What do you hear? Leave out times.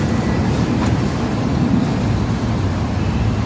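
Steady road traffic noise, with a few brief high tones now and then.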